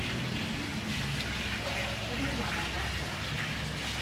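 Indistinct background talk of people at a table, over a steady low room hum.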